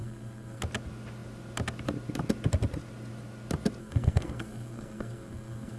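Computer keyboard typing: irregular keystrokes in short bursts with pauses between, over a faint steady electrical hum.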